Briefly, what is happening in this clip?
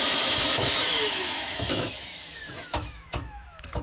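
Handheld vacuum cleaner running with a steady rushing hiss.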